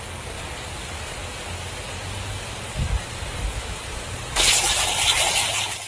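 Pop-up lawn sprinkler head spraying a jet of water: a steady hiss that grows louder about four and a half seconds in, then cuts off suddenly.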